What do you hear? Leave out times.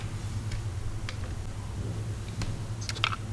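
Small irregular clicks and taps of toy cars being handled, a few close together at a time, over a low steady hum.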